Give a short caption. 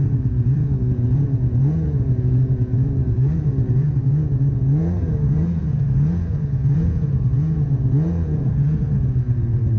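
Snowmobile engine revving up and down again and again as the throttle is worked over mounds of deep snow.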